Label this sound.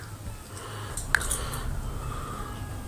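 click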